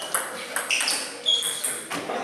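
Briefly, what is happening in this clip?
Table tennis ball clicking back and forth off bats and the table through several doubles rallies, short sharp ticks at a quick, uneven pace with brief gaps between points.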